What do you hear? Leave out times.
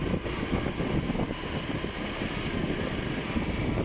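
Motorcycle engine running as the bike rides slowly along a rough dirt road, heard from an on-bike camera.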